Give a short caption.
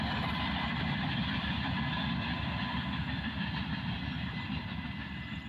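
An EMD GT26 HCW-2A diesel-electric locomotive hauling a train past.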